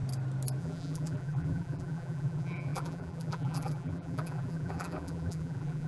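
Small metallic clicks and scrapes of a thin metal tool being worked in a deadbolt lock's keyhole, scattered irregularly, over a steady low hum.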